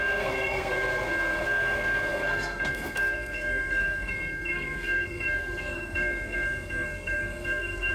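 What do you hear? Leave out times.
Level-crossing warning bell ringing while the crossing gate arm lowers, with a lower hum falling in pitch as it goes down.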